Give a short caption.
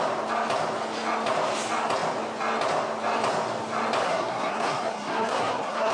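Finn-Power F5-25 SB CNC turret punch press punching sheet metal.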